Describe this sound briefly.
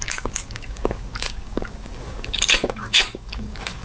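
Hard shells of marinated crustaceans cracking and crunching as they are bitten and pulled apart, with chewing between the irregular, sharp cracks.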